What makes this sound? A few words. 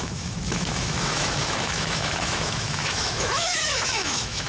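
tent zipper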